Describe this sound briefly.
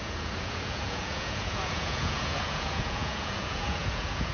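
City street traffic heard from a moving tour bus.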